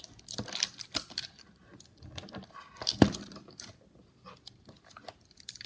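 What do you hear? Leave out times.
Thin protective plastic film being peeled off a hard plastic toy dinosaur and its cage: irregular crackles and sharp clicks.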